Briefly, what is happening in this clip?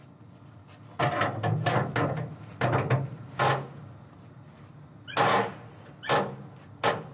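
Flatbed trailer strap winch being cranked tight with a winch bar.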